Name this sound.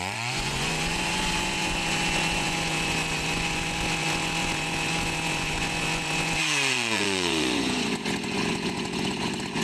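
brush cutter engine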